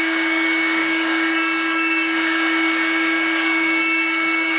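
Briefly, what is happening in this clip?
SCM Morbidelli N100 CNC router machining MDF, its spindle running with a steady whine over a noise of cutting and dust extraction.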